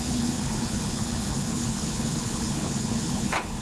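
Steady low rumble and hiss of a steam locomotive standing close by. A short sharp click comes about three and a half seconds in.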